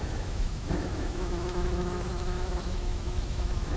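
A flying insect buzzing close by: a faint, steady hum that starts about a second in and fades out near the end.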